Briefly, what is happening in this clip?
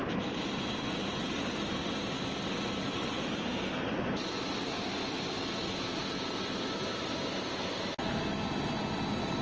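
Helicopter turbine and rotor noise heard from inside the cabin in flight: a loud, steady whine over a dense rushing noise, its tone shifting abruptly several times.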